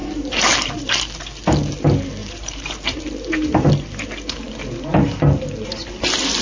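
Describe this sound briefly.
Pieces of marinated chicken dropped one by one into hot butter in a karahi, each landing with a short splat and sizzle, about a dozen in all at irregular intervals.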